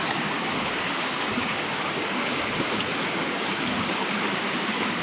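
Shallow mountain river running over stepped rock ledges in small cascades: a steady splashing rush of water.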